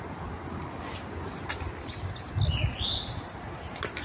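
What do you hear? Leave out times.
A small songbird singing in midwinter as if it were spring.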